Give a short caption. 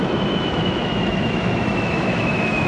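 R143 subway train pulling into the station: a steady rumble that grows slowly louder, with a high motor whine that slowly falls in pitch as the train slows.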